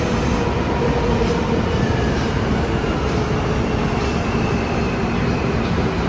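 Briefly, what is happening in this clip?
Inside a Busan Metro 1000-series subway car with Toshiba PMSM traction motors running through a tunnel: a steady rumble of wheels and car body.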